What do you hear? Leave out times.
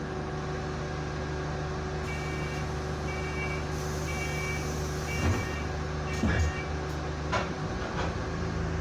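Alexander Dennis Enviro200 bus's diesel engine heard from inside the saloon.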